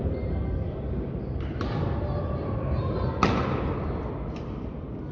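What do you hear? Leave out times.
Badminton racket strings striking a shuttlecock: a few sharp smacks.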